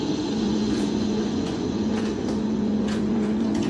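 A steady low hum with a few faint, scattered clicks and rustles of someone rummaging for something away from the microphone.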